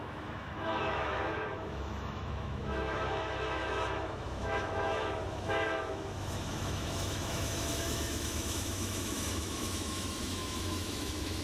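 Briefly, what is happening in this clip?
Freight train led by two GE Dash 9-44CW diesel locomotives.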